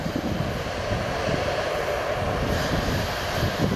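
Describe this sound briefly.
McDonnell Douglas MD-11F trijet freighter's jet engines running at low taxi power as the aircraft rolls slowly along the runway: a steady jet whine over rumble.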